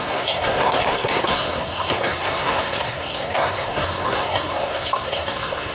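Steady trickle of running water from a vivarium's filter-fed waterfall, with a few faint knocks.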